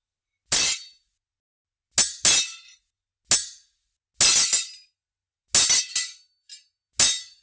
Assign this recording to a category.
Sound effects > Objects / House appliances